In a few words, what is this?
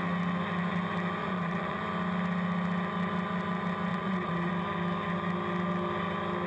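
drone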